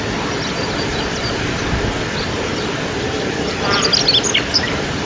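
Male chestnut-eared bunting singing one short, rapid phrase of high notes about four seconds in, over a steady background hiss.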